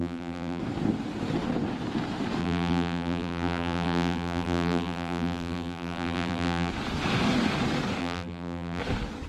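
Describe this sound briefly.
A snowboard riding down a groomed piste, its edges scraping over packed snow in uneven swells, with wind buffeting the camera microphone.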